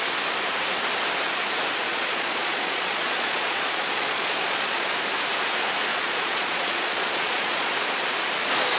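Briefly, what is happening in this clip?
Waterfall: a loud, steady rush of whitewater pouring over rock ledges.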